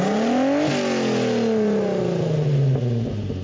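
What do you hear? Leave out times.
Renault Alpine GTA V6 Turbo's turbocharged V6 through a custom exhaust. First it runs loud under load with its pitch rising and falling.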